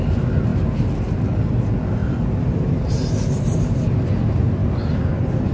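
Steady low outdoor rumble, with a short scratchy noise about three seconds in.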